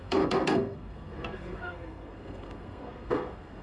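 Metal ladle knocking against a steel pan while stirring thick spinach gravy: a quick run of about four sharp knocks shortly after the start, then a single knock near the end.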